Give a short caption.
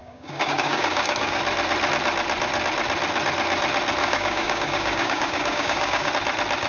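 Sewing machine running at a steady speed, stitching a straight line to couch thick wool yarn onto fabric in an embroidery hoop.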